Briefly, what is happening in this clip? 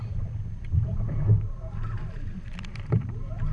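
Sea water slapping and sloshing against a fishing kayak's hull, with wind on the microphone.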